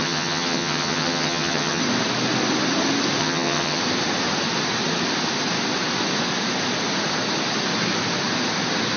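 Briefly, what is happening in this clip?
Steady rushing of water falling down a man-made waterfall wall.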